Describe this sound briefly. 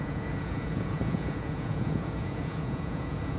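A vessel's engines running steadily at sea, a low drone mixed with the rush of wind and choppy water along the hull.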